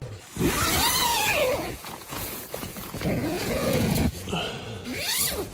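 Three drawn-out vocal sounds, each rising and then falling in pitch.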